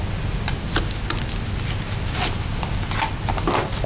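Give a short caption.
Plastic CD jewel case being handled: a disc pressed onto the hub and the case snapped shut, making a string of sharp plastic clicks and snaps.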